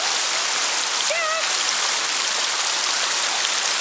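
Steady rush of a stream flowing over rock ledges. A short, high, wavering call cuts in briefly about a second in.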